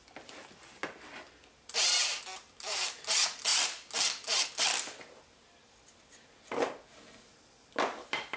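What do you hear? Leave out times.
Cordless impact driver driving screws into plywood in many short bursts of rapid rattling, with brief pauses between bursts.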